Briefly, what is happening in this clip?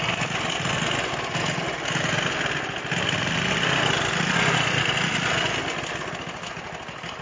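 TVS XL100 moped's small single-cylinder four-stroke engine catching and running, with a loud fine mechanical rattle over the engine note.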